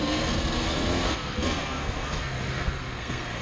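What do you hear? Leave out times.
Vintage dirt bike's engine revving up and down as it is ridden over a dirt motocross course.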